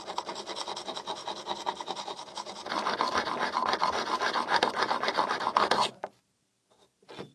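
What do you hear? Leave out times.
A steel chisel, held in a wooden honing guide, is rubbed back and forth on a sharpening stone: a continuous, rasping scrape.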